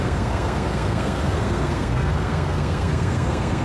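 Steady road traffic noise from a busy city street: the low, even running of many cars, with one engine note rising briefly about halfway through.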